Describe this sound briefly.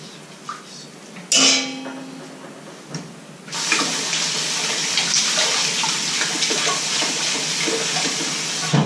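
Washing dishes by hand at a stainless steel sink.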